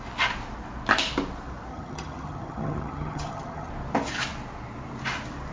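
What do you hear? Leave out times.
Plastic bench scraper chopping through bread dough and tapping the table while the dough is divided into bun portions, with pieces set down on a kitchen scale: about eight short sharp taps and scrapes, several in quick pairs, over a low steady hum.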